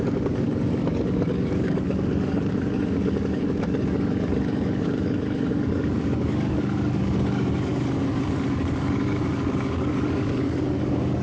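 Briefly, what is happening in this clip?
Chrysler New Yorker's carbureted engine running at a steady fast idle just after a cold start.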